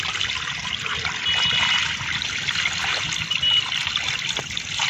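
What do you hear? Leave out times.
Water trickling steadily down a channel cut through a mud bank, running past bamboo screen fencing.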